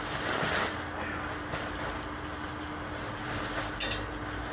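Wire cage trap being handled, metal rattling and clinking: a louder scraping rattle about half a second in and a sharp clink around three and a half seconds in.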